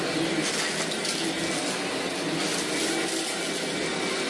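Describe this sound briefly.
Vacuum cleaner running steadily over a heavily soiled carpet, with a constant crackling crunch as embedded grit and debris are sucked up.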